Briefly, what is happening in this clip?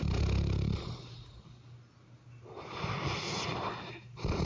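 Loud snoring.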